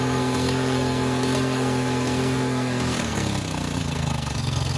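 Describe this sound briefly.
Chevrolet Equinox V6 engine held at high revs with the throttle wide open while it overheats, spraying coolant and steam, as it is deliberately run to destruction.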